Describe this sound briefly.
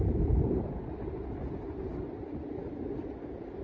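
Balinese bebean kite's bow hummer (guangan) droning steadily in the wind overhead, swelling and fading as the kite moves.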